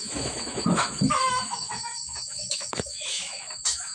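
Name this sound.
rooster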